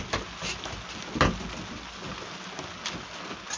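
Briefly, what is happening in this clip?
Scattered knocks and clicks of glued pine boards being handled on a metal table top while a one-handed trigger bar clamp is fitted and tightened across them.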